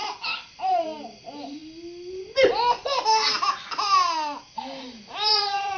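Baby laughing in a string of high-pitched bursts, the pitch sliding up and down, with short gaps between.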